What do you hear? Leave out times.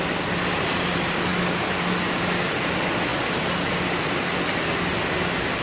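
Mercedes-Benz OH 1626 coach's diesel engine running as the bus moves slowly: a steady low hum under a broad rushing engine noise.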